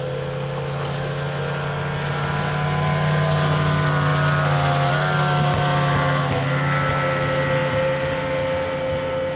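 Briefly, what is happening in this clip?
Motorboat engine running at speed on a flyby.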